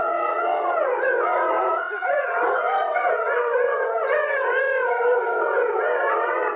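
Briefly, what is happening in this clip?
Several borzoi howling together in chorus, many overlapping voices gliding up and down in pitch.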